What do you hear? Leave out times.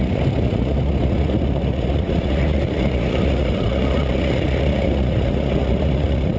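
Go-kart engine running at racing speed through the corners, heard from a camera mounted on the kart, mixed with steady wind and road noise.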